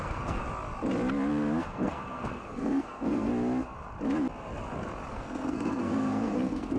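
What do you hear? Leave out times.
Yamaha YZ250X two-stroke dirt bike engine revving in repeated short bursts, its pitch rising each time the throttle opens and dropping away between pulls.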